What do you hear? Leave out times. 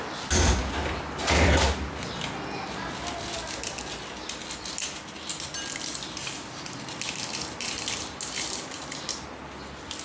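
Scissors cutting the neck of a rubber balloon.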